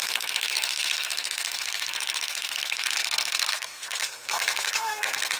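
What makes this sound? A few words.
gun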